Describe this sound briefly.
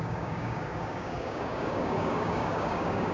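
Water from a tunnel car wash spraying onto the car and streaming over the glass, heard from inside the cabin over a steady low hum of wash machinery.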